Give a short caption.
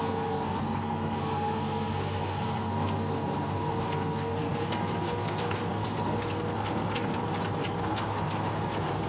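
Hitachi amphibious excavator's diesel engine running steadily under working load, with steady whining tones over the low engine hum, as the boom and bucket dig in the water.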